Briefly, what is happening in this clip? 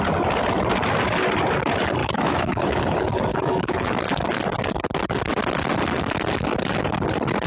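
Motorboat engine running steadily at speed while towing, mixed with a loud rush of wake water and wind on the microphone.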